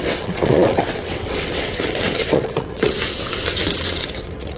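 Plastic wrapping crinkling and rustling as a wrapped portable DVD player unit is handled and lifted out of its box, with a few sharp knocks in between.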